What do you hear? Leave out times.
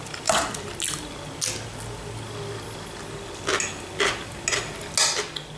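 Person eating: quiet chewing with a scattered series of short sharp clicks from the mouth and a metal fork against a ceramic plate.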